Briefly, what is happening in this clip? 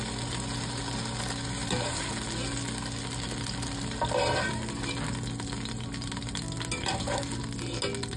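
Potato cubes frying in hot oil in a non-stick pan, the oil sizzling steadily. Over it come a few sharp clicks and scrapes as a metal mesh strainer ladle stirs and scoops the potatoes out of the pan.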